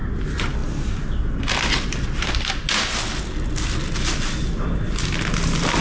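Plastic bags and snack packets crinkling and rustling as they are handled and packed into a bag, in several short bursts.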